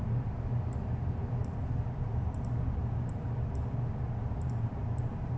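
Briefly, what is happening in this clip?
Steady low hum with an even hiss.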